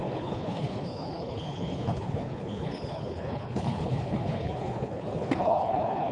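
Hubbub of many people talking at once in a large echoing sports hall, with short high squeaks from sports shoes on the court floor and one sharp knock about five and a half seconds in.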